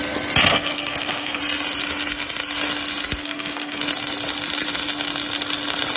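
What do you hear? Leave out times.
Stick (arc) welding on a steel tractor dozer blade.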